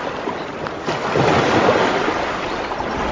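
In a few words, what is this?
waves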